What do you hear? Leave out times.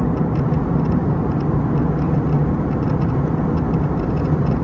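Steady cabin noise inside an Airbus A319 airliner in flight on approach: a constant low drone from the engines under a rush of air past the fuselage.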